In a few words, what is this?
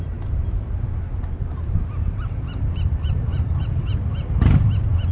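bird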